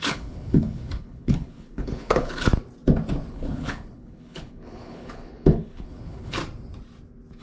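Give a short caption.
A flat plastic spreader scraping and smoothing wet white paste over a wall and a board, in many short, irregular strokes.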